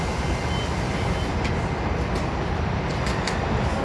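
Railway tank cars rolling slowly past on the track: a steady low rumble of wheels on rail, with a few short high-pitched clicks and squeaks in the second half.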